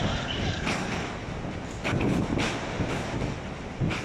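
Distant explosions at an aluminium alloy plant: a continuous deep rumble with heavier booming surges about a second in, around two seconds in and near the end. The blasts come from floodwater reaching a tank of molten alloy.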